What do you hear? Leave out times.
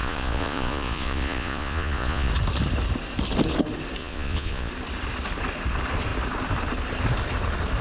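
Mountain bike ridden over rough dirt trail: wind rushing over the microphone with a steady rumble, and the bike rattling and knocking over bumps all the way through.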